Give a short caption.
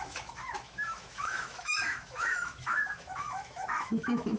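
A litter of two-week-old Rottweiler puppies squeaking and whimpering as they eat watery mush from a dish, with short wet clicks of lapping among the squeaks.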